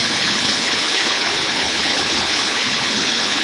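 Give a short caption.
Steady, dense machinery noise from an automatic welded wire mesh machine running, a continuous hiss-like din with no distinct strokes.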